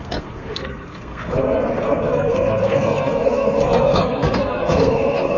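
Fried rice stir-frying in a steel wok over a gas burner: a metal ladle clicks and scrapes against the wok, and about a second and a half in a steady rush of frying starts and holds.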